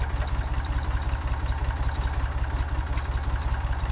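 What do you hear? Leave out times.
Small farm tractor's engine running steadily at close range, a low, even chugging that neither revs up nor dies away.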